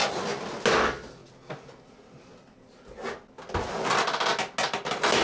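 Latex balloons being burst with a skewer: one loud sharp bang about half a second in, then a run of several quicker pops and knocks near the end, with rustling of handled balloons between them.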